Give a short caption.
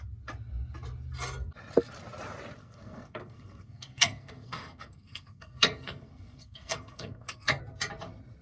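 Wrench and socket clicking, knocking and scraping on exhaust header bolts, with a work jacket rubbing against the microphone.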